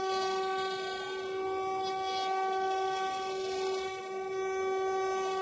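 The twin 800 W spindle motors of a mini CNC router running at a steady high-pitched whine while the bit mills a 3D relief into a wooden board, with a hiss of cutting over it.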